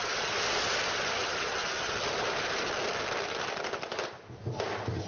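A pack of firecrackers going off in a dense, rapid crackle of bangs that breaks off about four seconds in.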